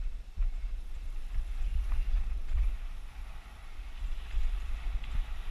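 Wind buffeting an action camera's microphone as a mountain bike speeds down a dirt trail, with the hiss of tyres rolling over dirt and a few short knocks as the bike hits bumps.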